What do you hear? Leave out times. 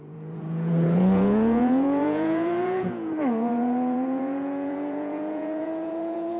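Porsche 718 GT4's 4.0-litre flat-six through a Soul Performance race exhaust, driven at full throttle in two pulls.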